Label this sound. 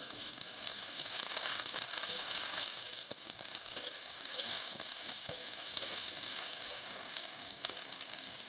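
frying food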